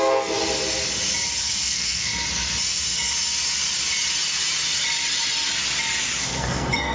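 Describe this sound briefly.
Amtrak GE Genesis diesel locomotive arriving.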